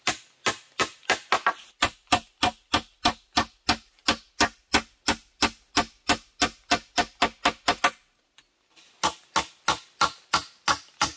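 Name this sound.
chopping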